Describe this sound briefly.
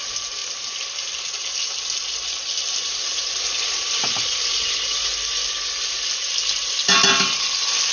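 Rice-paper spring rolls deep-frying in hot oil in a stainless steel pot: a steady sizzle that starts as the first roll goes into the oil.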